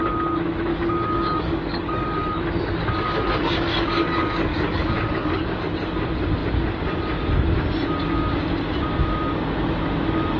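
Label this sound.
diesel locomotive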